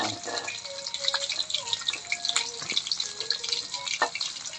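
Battered chicken feet frying in hot oil in a steel wok: a steady dense sizzle and crackle with a few sharper pops.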